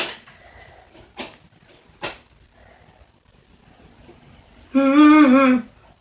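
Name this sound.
stacking rods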